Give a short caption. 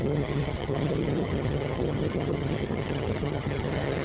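Outdoor city ambience: a steady noisy rumble.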